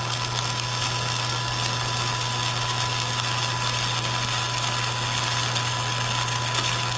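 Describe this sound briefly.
Flux-cored arc welding of stainless steel with 308L flux-cored wire, fed from a Miller XMT 304 through a suitcase wire feeder. The arc runs as one long, continuous bead: a steady hiss over a low hum.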